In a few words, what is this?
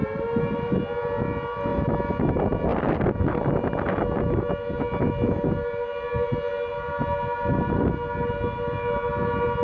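siren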